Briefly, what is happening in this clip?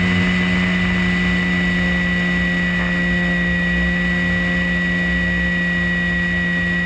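Electric motor and propeller of an Axion Laser Arrow RC plane running steadily in flight, heard from the onboard camera over a low wind rumble.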